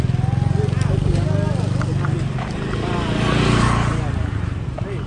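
Small motor scooter engine running close by with a steady low, fast-pulsing beat, while voices carry over it. A brief rush of noise swells and fades about midway.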